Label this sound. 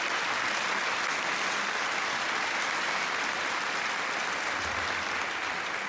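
applause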